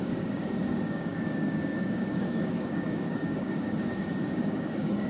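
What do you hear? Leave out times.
Steady jet airliner cabin noise on final approach: the engines and rushing air make a constant, even sound.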